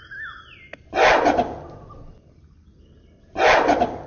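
Gorilla giving two short, harsh calls about two and a half seconds apart, over faint bird chirps and a steady high hiss.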